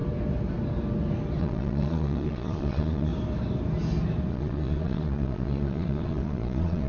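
Interior running noise of a Waratah B-set electric train travelling at speed: a steady low rumble of wheels on rail, with a faint whine from the traction motors that rises slowly in pitch.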